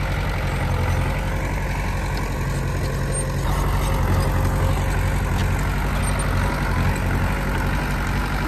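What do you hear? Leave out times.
Diesel engines of earthmoving machinery running steadily.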